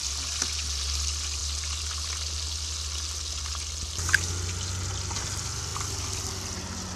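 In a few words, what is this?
frying oil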